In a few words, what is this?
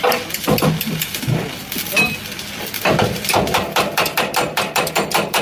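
hammer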